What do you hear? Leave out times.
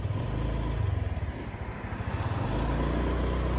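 Road traffic heard from a moving bike on a town street: motor vehicle engines running steadily.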